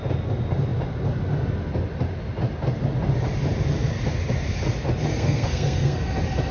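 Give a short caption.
Red-and-white Lastochka (Siemens Desiro RUS) electric train running past close by and pulling away.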